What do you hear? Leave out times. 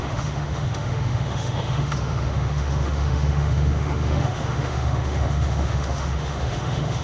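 Steady wind buffeting the microphone, a low rumble, over an even wash of wind and wind-rippled water.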